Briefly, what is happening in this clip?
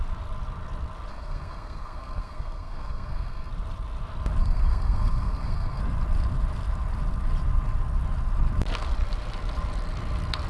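Wind and road noise on the microphone of a camera on a bicycle riding along a tarmac road: a steady low rumble with a faint steady hum and a few sharp clicks.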